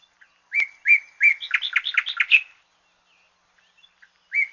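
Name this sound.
bird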